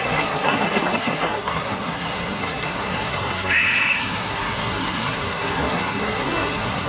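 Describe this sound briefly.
A Caterpillar 385C excavator's diesel engine runs steadily under load as it digs and swings.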